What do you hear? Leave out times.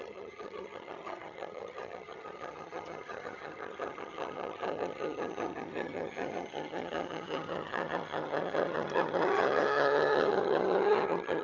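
Garden-railway model steam locomotive hauling passenger coaches, with a rhythmic chuffing that grows louder as the train approaches.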